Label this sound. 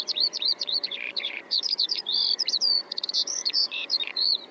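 birds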